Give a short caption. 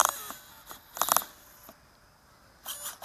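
Handling noises from a foam flying wing being picked up, turned over and set down on a wooden table.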